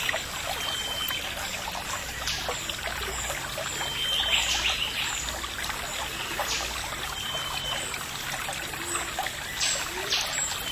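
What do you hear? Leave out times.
Forest ambience: a steady hiss like running water.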